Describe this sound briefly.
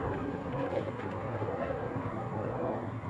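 An engine running steadily: a low drone with a faint steady whine above it.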